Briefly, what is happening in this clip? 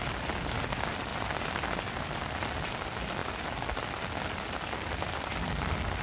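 Heavy rain falling steadily, a dense even hiss dotted with many distinct drop hits close by.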